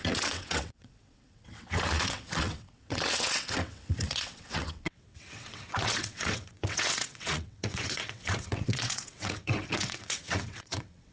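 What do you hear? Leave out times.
Pink slime full of trapped air bubbles being pressed and squeezed by hand, the bubbles popping and crackling in quick clusters, with short pauses between presses.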